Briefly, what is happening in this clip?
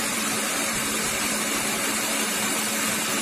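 Electric stand mixer running steadily at high speed, its wire whisk beating non-dairy whipped cream paste in a stainless steel bowl to build volume. A steady motor hum.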